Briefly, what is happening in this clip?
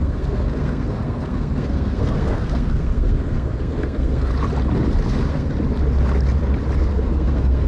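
Wind buffeting the microphone over water washing and splashing along the hull of a moving kayak.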